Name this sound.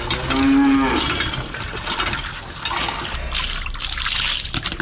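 cattle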